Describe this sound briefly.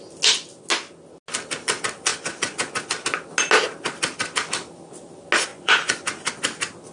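Kitchen knife chopping garlic cloves on a wooden cutting board: a few separate knocks.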